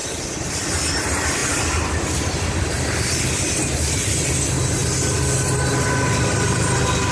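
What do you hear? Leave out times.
Freight train cars, covered hoppers and boxcars, rolling past with a steady rumble of steel wheels on the rails.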